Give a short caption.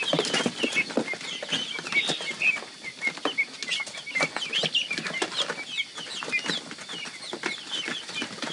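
A cage of four-week-old guinea fowl keets calling continuously with many short, high chirps, broken by occasional sharp knocks and scuffles.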